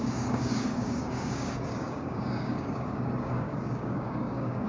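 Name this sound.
whiteboard eraser cloth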